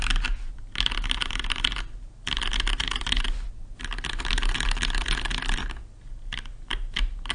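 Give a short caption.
Typing on a custom mechanical keyboard: lubed Durock L4 Creamy Purple switches on an aluminium plate, with foamed case and PBT keycaps, keystrokes coming in quick runs with brief pauses between them.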